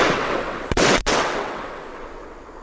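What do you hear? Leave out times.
A Blackboxx Ultra Violet 13-shot consumer firework battery (cake) firing.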